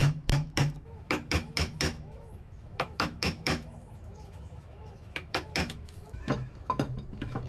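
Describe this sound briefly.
Mallet striking a wood chisel to chop a mortise in a timber.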